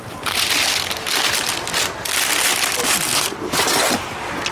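Loud crinkling and rustling of packaging, handled in several bursts with short breaks, from about half a second in until near the end.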